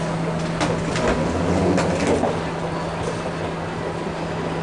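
Escalator running with a steady low hum. A few sharp knocks come between about one and two and a half seconds in.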